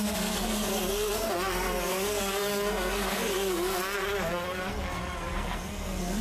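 Several 125cc two-stroke motocross bike engines revving up and down as the bikes race along the track.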